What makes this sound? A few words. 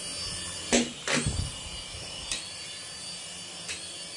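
toy helicopter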